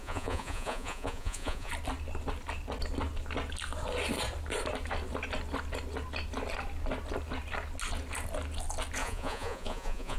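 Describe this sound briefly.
Close-miked eating sounds: steady wet chewing and lip-smacking clicks from a mouthful of sundae hot pot.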